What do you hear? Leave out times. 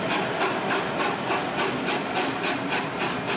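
Steam locomotive Tornado, an LNER Peppercorn A1 three-cylinder Pacific, pulling away under power with hissing steam.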